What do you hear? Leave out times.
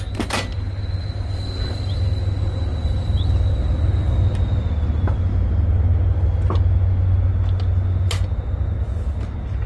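Wooden knocks and clunks as a large Western red cedar blank is lifted, flipped upside down and set back into a jaw horse clamp.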